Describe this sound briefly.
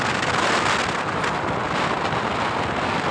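Steady road and wind noise inside a vehicle driving at speed, with wind rushing over the microphone.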